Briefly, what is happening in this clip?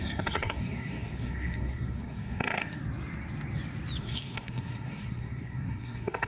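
Parrots calling: an Indian ringneck parakeet and an Amazon parrot giving short squawks and arched whistled calls in scattered bouts.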